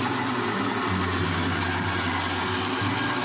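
Small electric rice milling machine running steadily under load, milling paddy, while milled rice pours from its outlet chute into a bucket.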